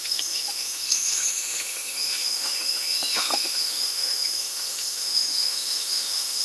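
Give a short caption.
Rainforest insects chirring in fast pulsed trills over a steady high-pitched insect hiss.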